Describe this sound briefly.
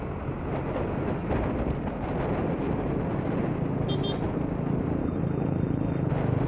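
Stock Yamaha Aerox 155's single-cylinder engine running under way with road and wind noise, heard from the rider's seat.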